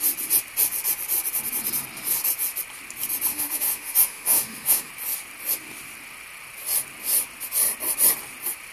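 Graphite pencil scratching on notebook paper in short, quick shading strokes, faint and in irregular runs, with a pause about five and a half seconds in.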